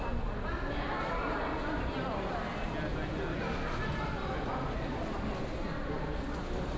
沙鹿火車站, Shalu District, Taichung - to the station exit
walking in the Station, From the platform to the station exit, Footsteps
Taichung City, Taiwan, 27 February 2017